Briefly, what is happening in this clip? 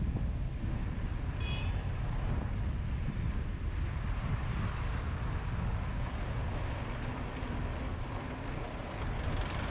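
Road traffic along a town street heard from a moving bicycle: a steady low rumble with cars and trucks swelling past.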